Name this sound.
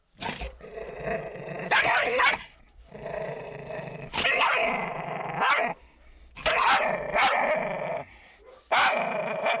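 dog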